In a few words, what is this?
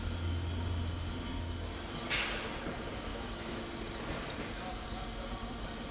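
band saw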